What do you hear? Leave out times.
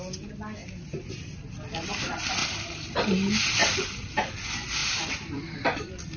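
Black plastic garbage bag rustling and crinkling as it is handled and set down in a plastic basket on a scale, the crinkle swelling and fading, with a few sharp knocks.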